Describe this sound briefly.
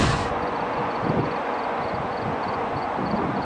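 Santa Fe 3751 steam locomotive blowing off steam beside its driving wheels: a loud, steady rushing hiss.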